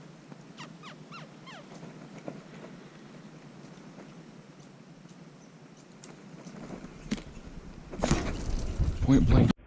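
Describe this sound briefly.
Squirrel calling.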